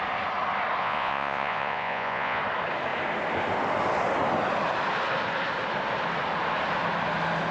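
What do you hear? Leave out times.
Road traffic passing on a multi-lane road, a steady rush of tyres and engines that swells as vehicles go by, loud enough to drown out talk.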